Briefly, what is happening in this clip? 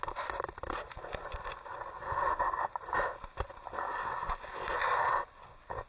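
Scrapes and knocks of a camera being handled, in irregular bursts.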